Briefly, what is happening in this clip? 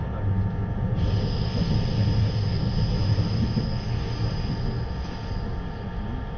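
Cabin noise of a 651 series limited express electric train running.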